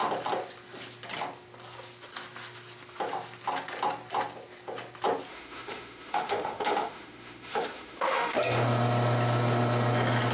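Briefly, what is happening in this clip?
Metal clinks and rattles of drill bits and the keyed chuck being handled at a drill press.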